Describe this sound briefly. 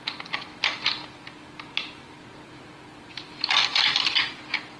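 Chain Fong 'Special Machine Pointer' plastic toy race car being handled and turned over in the hand, giving quick bursts of small plastic clicks and rattles.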